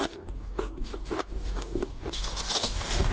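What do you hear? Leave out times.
Soft, crunchy frosty ice being chewed close to the microphone: rapid, dense crunches one after another.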